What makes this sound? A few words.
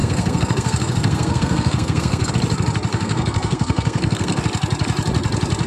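vehicle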